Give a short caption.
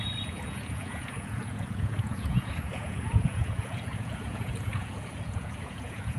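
Wind rumbling on the microphone over the steady wash of a shallow river.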